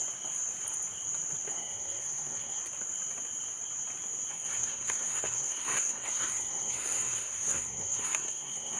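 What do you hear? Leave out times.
Steady, high-pitched insect chorus, a fast-pulsing trill that does not let up. Faint scraping and rustling of hands working loose soil can be heard now and then.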